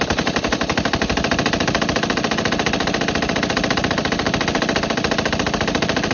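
AR-style rifle with a 100-round drum magazine firing one long, unbroken string of rapid shots, about a dozen a second, into a brick wall. The string stops abruptly near the end as the drum runs empty.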